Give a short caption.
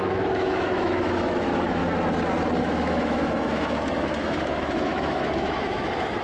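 NHIndustries NH90 twin-turbine helicopter flying low overhead, its rotor and turbines loud, with a sweeping whoosh as it passes.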